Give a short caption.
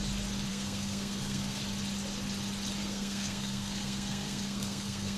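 Steady background hiss with a constant low hum, unchanging throughout.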